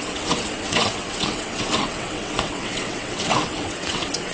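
A hand squishing and kneading a thick curd-and-spice marinade in a steel bowl: irregular soft wet squelches with small clicks.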